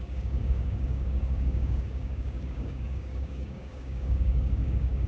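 Low, steady rumble of a car ferry under way on the water, with wind buffeting the microphone and a faint steady hum running through it.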